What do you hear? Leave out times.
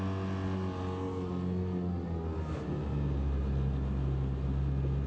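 Mercury outboard motor running under way, its pitch shifting with the throttle.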